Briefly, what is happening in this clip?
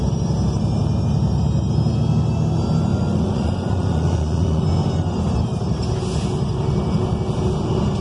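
Interior of a 2019 ENC Axess bus on the move, its Cummins Westport L9N natural-gas engine and Voith transmission giving a steady low rumble with road noise, and no HVAC fan running.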